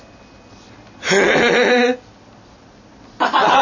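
A person laughing in two bursts, one about a second in and another starting near the end, with quiet room tone between.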